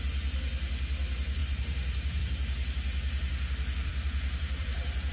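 9600-class steam locomotive No. 49671 venting with a loud, steady hiss, over a low throb that pulses about eight times a second.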